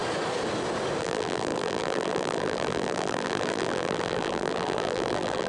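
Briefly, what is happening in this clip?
Empty oil tank cars of a freight train rolling by: a steady, unbroken noise of steel wheels running on the rails, with faint clicks.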